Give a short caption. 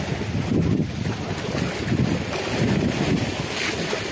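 Wind buffeting the microphone in uneven gusts over the wash of open-sea waves around a small wooden outrigger boat.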